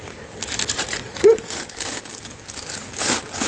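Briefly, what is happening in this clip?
Plastic and foil spice packets crinkling and rustling as hands rummage through them, in two spells.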